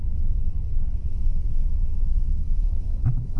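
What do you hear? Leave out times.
Steady low rumble of a car, heard from inside the cabin as it drives through shallow floodwater.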